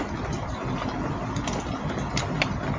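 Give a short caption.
Chickens pecking and scratching at feed: irregular light clicks and taps, a dozen or so at uneven intervals, over a steady low background rumble.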